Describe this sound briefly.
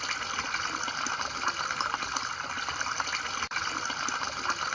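Aquarium filter running: a steady bubbling, trickling rush of water with many small pops.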